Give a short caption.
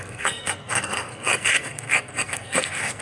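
Snap-off utility knife blade cutting through corrugated cardboard: irregular scratchy strokes and small clicks as the blade is pushed along the cut.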